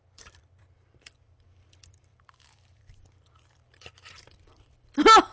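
Close-miked chewing of pizza: soft bites, small crunches and wet mouth clicks. About five seconds in comes one short, loud voiced exclamation.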